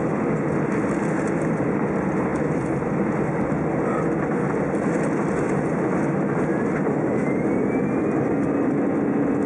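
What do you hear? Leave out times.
Cabin noise of an Airbus A320 on the ground: steady jet-engine rumble and hum with the roll of the aircraft moving along the runway, slowly growing louder.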